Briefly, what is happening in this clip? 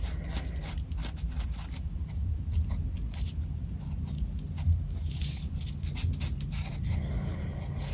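Hand and pencil rubbing and scratching faintly on drawing paper while shading a sketch, with a few light taps. A steady low hum runs underneath.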